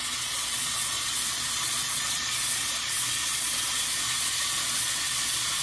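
Tap water running steadily into a sink, a continuous hiss.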